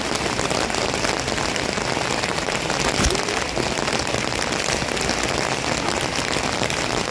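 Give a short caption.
A rain shower falling on a tent: a steady patter of many separate drops hitting the fabric.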